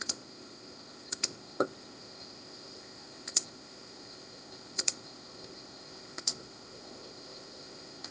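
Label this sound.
computer mouse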